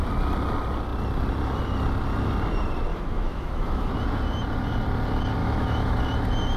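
Motorcycle riding along at steady speed: the engine running under a loud, even rush of wind and road noise.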